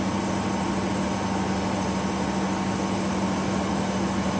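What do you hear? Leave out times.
Detroit Diesel two-stroke engine screaming at steady high speed, driving a large circular sawmill blade.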